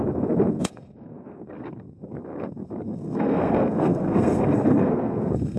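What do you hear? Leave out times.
Several Water Cracker firecrackers going off in a ditch with loud bangs, amid continuous gusty wind on the microphone.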